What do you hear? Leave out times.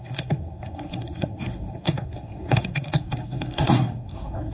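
Plastic LEGO Technic parts clicking and rattling as a motor and cables are fitted onto a model, with several sharp snaps.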